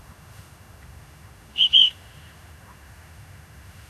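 Two short, loud, high whistles about two seconds in, the second slightly longer, over a steady low rumble of wind.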